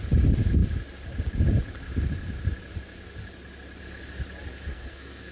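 Wind buffeting the microphone in a few low rumbling gusts, the strongest about half a second in, settling to a faint steady hiss.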